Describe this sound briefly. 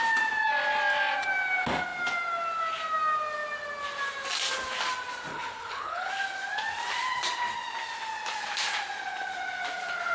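A siren wailing.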